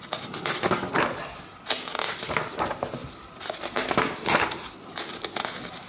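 Thick glossy pages of a large hardcover book being turned by hand: paper rustling and crinkling, with several sharp flicks as pages turn over.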